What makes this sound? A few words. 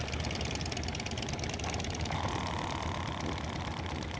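motorcycle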